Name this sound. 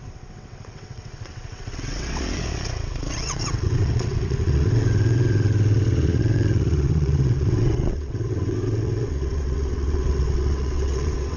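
motorcycle engine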